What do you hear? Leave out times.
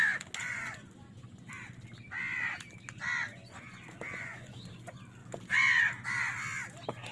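A flock of house crows cawing while feeding.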